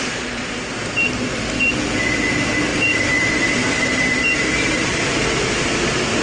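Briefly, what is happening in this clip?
Keypad beeps from an automatic car A/C recovery and recharge machine as its menu buttons are pressed to choose and set up vacuum mode.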